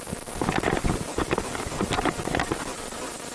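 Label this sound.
footsteps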